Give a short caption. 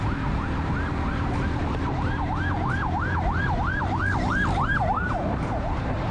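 Steady motorcycle engine and road noise while riding.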